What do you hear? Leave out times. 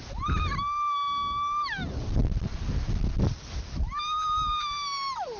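A girl screaming on a Slingshot reverse-bungee ride: three long, high screams.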